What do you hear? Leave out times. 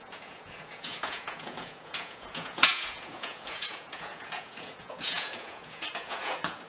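A steel microwave wall mounting plate clinking and scraping against the wall as it is handled and moved into position: irregular light metal knocks.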